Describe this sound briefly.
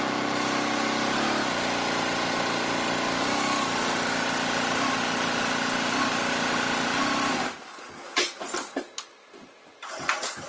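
Multi-head computerized embroidery machine stitching.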